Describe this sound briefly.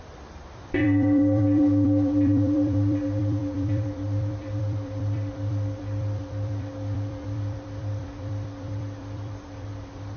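A struck bell ringing and slowly fading.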